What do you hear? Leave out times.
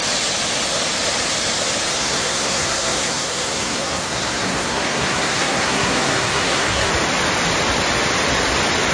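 Waterfall cascading over rocks.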